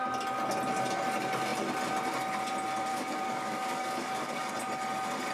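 Electric grinding mill running with a steady whine while crushed lapis lazuli is poured into its hopper; about half a second in, the gritty noise of the stone being ground joins in and carries on.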